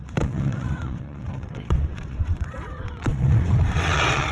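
Aerial firework shells bursting overhead: three sharp bangs about a second and a half apart, followed by a rushing noise lasting about a second near the end.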